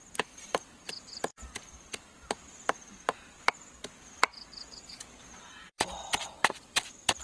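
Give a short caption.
Chopping on wood.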